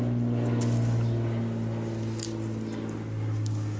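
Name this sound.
tyre repair tool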